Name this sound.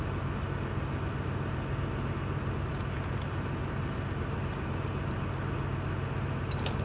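machinery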